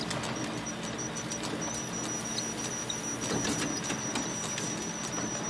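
Photocopier running: a steady mechanical hum and a high whine, with a string of irregular clicks and clacks. Two louder clacks come about three and a half seconds in.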